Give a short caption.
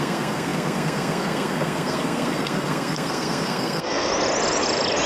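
Birds chirping now and then over a steady rushing background.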